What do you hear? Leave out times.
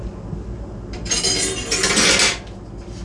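A seasoning jar knocks down onto the counter.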